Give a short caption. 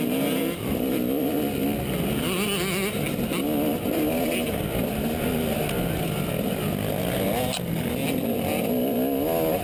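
Dirt bike engine heard close up from a camera mounted on the bike, revving up and down without a break as the bike is ridden hard along a rough trail.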